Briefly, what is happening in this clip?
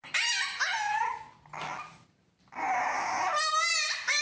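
Dogs whining and yelping.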